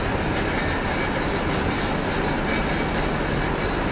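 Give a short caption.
Steady drone of heavy-equipment diesel engines while an excavator loads topsoil into a steel dump-truck bed.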